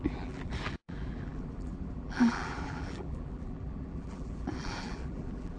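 A woman's breathy sighs: a longer one about two and a half seconds in and a shorter one near five seconds, over a faint steady room background.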